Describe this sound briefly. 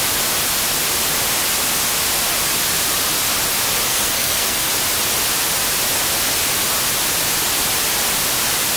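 Loud, steady hiss of static, like white noise, brightest in the high frequencies and unchanging throughout.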